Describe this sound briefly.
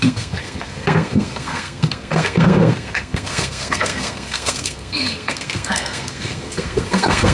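Scattered light knocks, clunks and rustles of cardboard boxes and kitchenware being handled and set down in a small room, with a few short squeaky vocal sounds between them.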